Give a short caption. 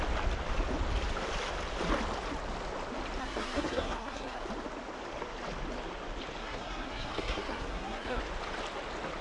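Shallow river rapids rushing and splashing around a kayak's hull as it runs downstream.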